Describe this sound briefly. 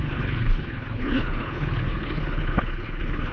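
Beta enduro motorcycle engine pulling hard on a rocky, muddy climb, its revs rising and falling repeatedly as the throttle is worked, with occasional knocks and clatter from the bike over the rough ground.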